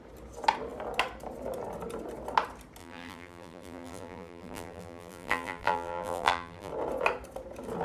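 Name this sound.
tabletop soccer board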